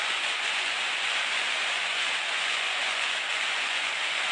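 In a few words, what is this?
rain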